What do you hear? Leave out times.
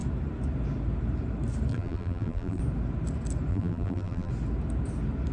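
Dental lab polishing motor running steadily with a low, even hum while a restoration is polished.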